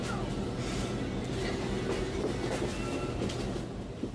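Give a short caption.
Low-level household room sound: a steady low hum with scattered soft knocks and handling noises, and a few brief faint voices in the background.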